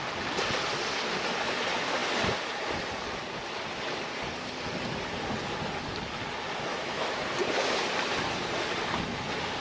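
Sea rushing along the hull of a sailing yacht moving fast under sail in about 20 knots of wind, with wind buffeting the microphone. The rush swells briefly about two and a half seconds in and again about seven and a half seconds in.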